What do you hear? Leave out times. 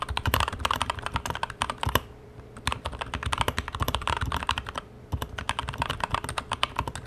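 Typing on a Tada68 mechanical keyboard with lubed Gateron Yellow linear switches and lubed stabilizers.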